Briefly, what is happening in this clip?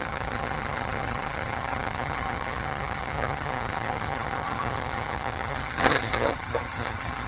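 Lawn mower being crushed under a heavy wooden block.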